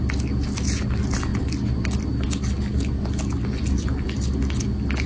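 A Chihuahua puppy chewing a crunchy treat: a run of quick, irregular, crisp crunches.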